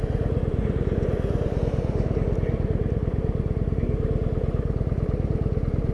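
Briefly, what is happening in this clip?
Kawasaki Vulcan 900's V-twin engine running steadily.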